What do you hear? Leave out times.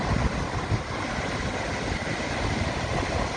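Sea waves breaking and washing up a sandy beach, with wind buffeting the microphone as a steady low rumble.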